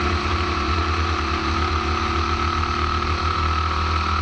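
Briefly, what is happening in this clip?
Onboard sound of a Formula Vee racing car's air-cooled Volkswagen flat-four engine under racing load. Its pitch climbs and drops through gear changes and corners.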